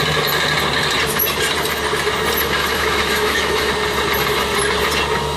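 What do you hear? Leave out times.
Small crawler bulldozer working: its diesel engine runs steadily, the note rising and falling several times with the load, over a constant clatter and rattle from the steel tracks and blade.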